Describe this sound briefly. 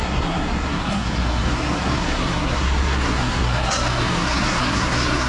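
Outdoor traffic and vehicle noise around a parking lot: a steady low rumble.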